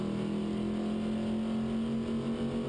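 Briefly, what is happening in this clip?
Dare Stock race car's engine heard from inside the cockpit while racing on a short oval.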